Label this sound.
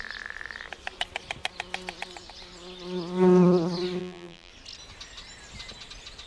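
fly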